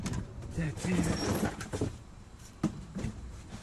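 Rummaging through dumpster contents: hard knocks of objects being set down and moved, with a dense rustle of cardboard and plastic about a second in, and a short grunt-like voice sound among it.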